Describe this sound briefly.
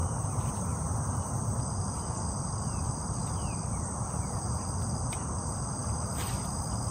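A steady chorus of insects, several high-pitched trills held together, over a low steady rumble, with faint short chirps scattered through.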